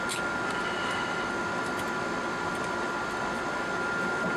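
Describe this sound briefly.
Steady background hiss with a thin constant whine, broken by a few light clicks of the air rifle's metal breech parts being handled.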